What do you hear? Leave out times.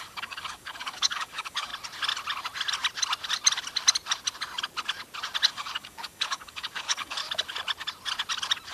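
A flock of red-necked phalaropes calling.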